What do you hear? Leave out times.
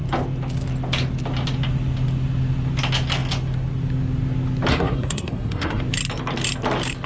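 Steel tie-down chains clinking and rattling against each other and the trailer's wooden deck as they are handled, with irregular clicks of a ratchet chain binder being worked to tension them. A steady low hum runs underneath.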